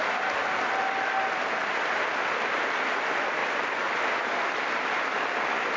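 A large crowd of students applauding: steady, dense clapping with no break.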